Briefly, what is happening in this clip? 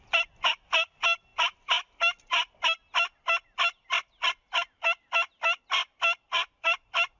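Turkey yelping.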